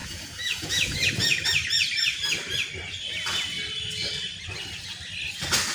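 A bird calling: a quick run of sharp chirps, each falling in pitch, for about two seconds, then a shorter chattering trill.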